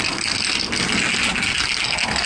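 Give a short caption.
Roller tip of a walking cane rolling along an asphalt path with a continuous fine rattling and clicking. The tip is noisy and due to be changed.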